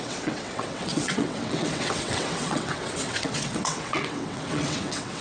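Footsteps on a floor strewn with rubble and litter: irregular crunches, scrapes and clicks, the sharpest about three and a half seconds in.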